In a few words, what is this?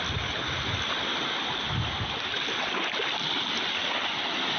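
sea waves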